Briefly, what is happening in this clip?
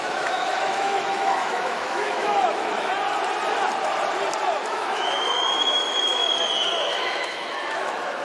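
Water polo crowd in an indoor pool hall cheering and chanting a home goal.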